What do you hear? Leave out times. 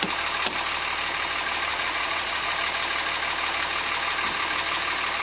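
All-stock 2004 Dodge Ram's 5.9-litre common-rail Cummins inline-six turbo diesel idling steadily through its stock exhaust.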